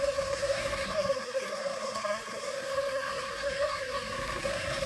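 The electric motors of an FPV model whining steadily, heard from its onboard camera, the pitch wavering slightly up and down.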